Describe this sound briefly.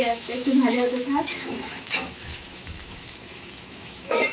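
Sliced onions sizzling in hot oil in an iron kadai, the sizzle easing a little as they cook, with a metal spatula scraping and clicking against the pan as they are stirred.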